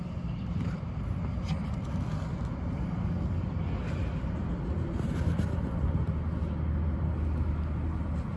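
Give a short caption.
Steady low mechanical hum, like a motor running, with a few faint clicks on top.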